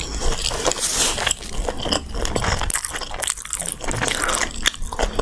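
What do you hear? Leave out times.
Close-miked eating sounds on a lavalier microphone: repeated biting and chewing of mouthfuls of food, with wet mouth noises and small crunches throughout.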